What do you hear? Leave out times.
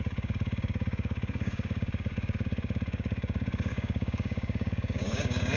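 Dirt bike engine idling with a steady, fast low pulse.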